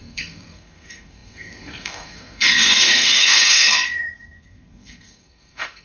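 Hand tools clinking a few times, with a loud rasping hiss about a second and a half long near the middle.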